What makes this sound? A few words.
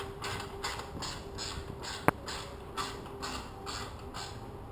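hand tool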